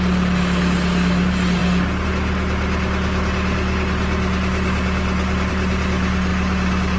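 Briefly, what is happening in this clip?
Case backhoe's engine running steadily at idle, a constant low hum.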